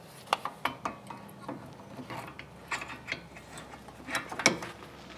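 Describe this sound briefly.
Scattered metal clicks and clinks as a brake caliper and its pads are handled and fitted onto the caliper bracket over a new brake rotor.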